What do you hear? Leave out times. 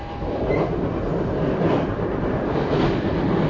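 Running sound of an E531 series electric commuter train, heard inside the passenger car: a steady rumble of wheels on rail with a faint steady whine.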